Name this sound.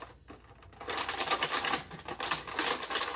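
plastic bag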